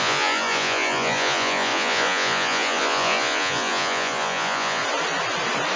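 Wave pool water rushing and churning steadily as waves wash across the shallow pool floor, with a few faint voices of swimmers over it.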